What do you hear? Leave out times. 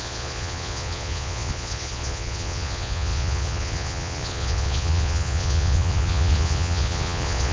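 Heavy rain falling steadily, a dense even hiss.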